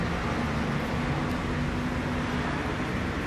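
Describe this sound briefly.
Road traffic in the background.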